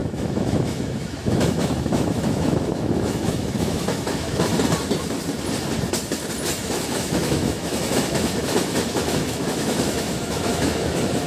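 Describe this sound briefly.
Mehran Express passenger coach running along the track, heard from the side of the moving coach: a steady rumble of wheels on rails with a rapid clickety-clack of wheels over rail joints.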